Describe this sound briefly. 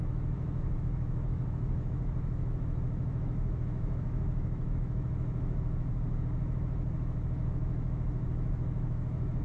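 Semi truck's diesel engine running steadily at highway speed with road noise, heard from inside the cab.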